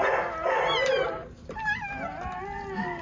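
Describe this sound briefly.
Newborn Doberman puppies crying.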